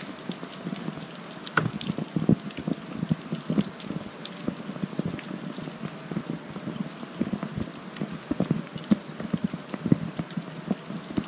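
Wood campfire crackling and popping in irregular small snaps over a low, steady burning hiss.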